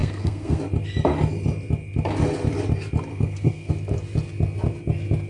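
Flat wooden spatula stirring milk in an aluminium kadhai, knocking and scraping against the pan in a quick, regular rhythm of soft taps over a low steady hum.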